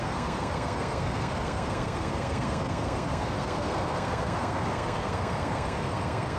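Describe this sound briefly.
Steady outdoor background noise, an even rush without a clear source.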